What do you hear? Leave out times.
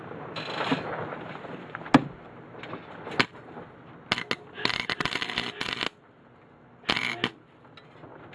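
Wire-feed welder arc crackling in a series of short tack-weld spurts.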